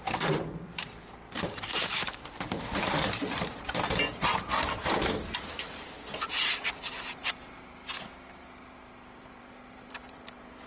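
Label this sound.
scraping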